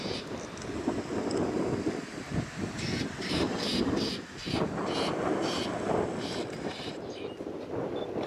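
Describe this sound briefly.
Strong wind buffeting the microphone, a loud, uneven rumble that rises and falls with the gusts.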